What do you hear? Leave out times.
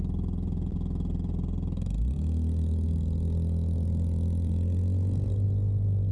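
2022 Icebear Maddog Gen V scooter's single-cylinder carbureted engine idling at a stop.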